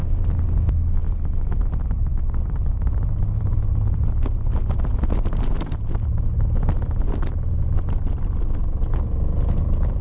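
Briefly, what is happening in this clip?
Honda XL700V Transalp's V-twin engine running on a gravel road, its pitch rising and falling with the throttle, over a heavy low rumble and many sharp clicks from the loose surface.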